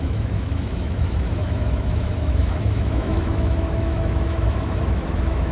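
A steady low rumble, with a faint steady hum joining about one and a half to two and a half seconds in.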